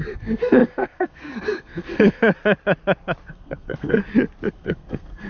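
A man's voice in short, rapid chuckles and breathy sounds with no clear words, quickest about two to three seconds in.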